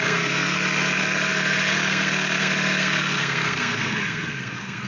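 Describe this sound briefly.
Polaris RZR side-by-side engine running under throttle while driving over sand, its revs rising and falling.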